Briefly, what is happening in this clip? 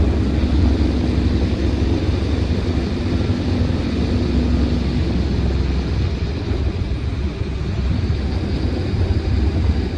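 Truck engine and road noise heard from inside the cab while driving: a steady low drone.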